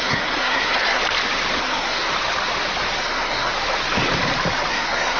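Mountain stream running steadily, with scattered small clicks and a few soft knocks about four seconds in.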